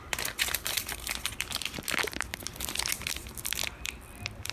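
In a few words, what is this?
snack wrapper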